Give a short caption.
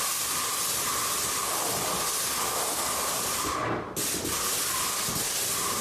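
Paint spray gun hissing steadily as it sprays paint onto a wooden plank wall.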